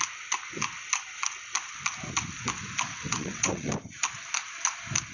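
Horse's hooves clip-clopping on an asphalt road as it pulls a cart, a steady run of sharp strikes about four to five a second, with a low rumble underneath.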